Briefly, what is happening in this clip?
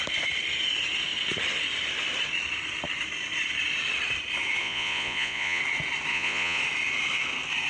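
Plarail Toby battery-powered toy train's motor and gearbox whirring steadily as it runs along plastic track, with a few faint clicks.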